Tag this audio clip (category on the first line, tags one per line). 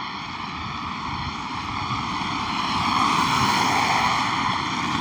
Sound effects > Vehicles
car
drive
vehicle